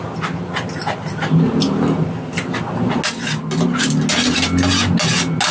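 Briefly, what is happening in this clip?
A metal spoon clinking and scraping against a nonstick grill pan as food is scooped up, with chewing in between.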